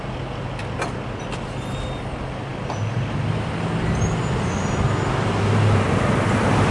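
Road traffic starting across a railroad grade crossing: car and pickup truck engines and tyres growing steadily louder toward the end as the vehicles pull past. A couple of faint clicks come about a second in.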